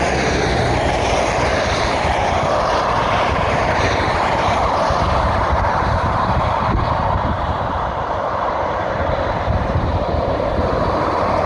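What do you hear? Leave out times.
Motorway traffic passing close by: the tyre roar and engine noise of lorries and cars swell and fade several times as vehicles go past, over a steady low rumble.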